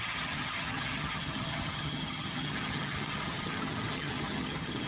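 Off-road 4x4 vehicle's engine running in a steady low rumble, with a few faint ticks about four seconds in.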